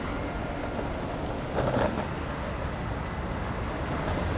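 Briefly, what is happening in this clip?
Continuous rumble of a longboard's wheels rolling over tarmac and paving, over steady road traffic with cars and heavier vehicles passing.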